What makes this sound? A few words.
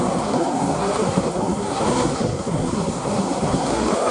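freight train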